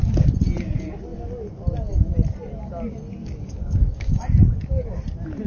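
Indistinct voices talking in snatches, mixed with low irregular thumps, the loudest about four and a half seconds in, and a few faint clicks.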